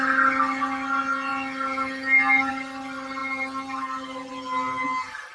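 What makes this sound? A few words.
humming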